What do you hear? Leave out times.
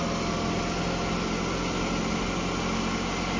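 New Holland 640 tractor's diesel engine running steadily under load, driving a small wheat thresher by belt, with the thresher's drum and belts running along.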